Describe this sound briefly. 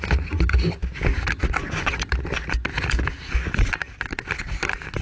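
A sweatshirt sleeve rubbing and brushing against the camera's microphone, giving dense, irregular crackling and scraping handling noise.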